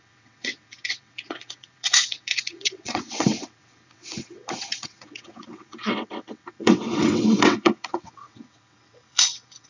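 Cardboard box and packaging handled and opened by hand: scattered light clicks and rustles, with a longer, louder rustle about seven seconds in.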